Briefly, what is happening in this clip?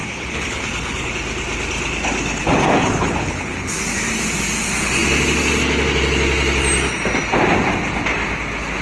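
Heavy diesel trucks driving off a ferry across its steel ramp: engines running, with sharp clanks as wheels cross the ramp plates.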